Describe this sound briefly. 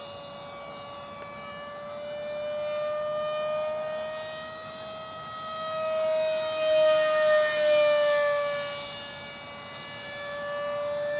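Skyangel 50mm electric ducted-fan A-4 Skyhawk model jet in flight: a steady high-pitched fan whine. It swells and fades several times as the jet passes, with the pitch sliding slightly up and down.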